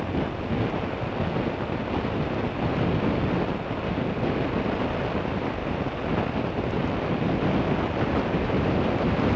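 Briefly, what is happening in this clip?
Loud, steady wind rushing over the microphone of a camera travelling along a road at speed.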